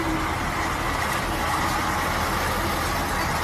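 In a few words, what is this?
vehicle engine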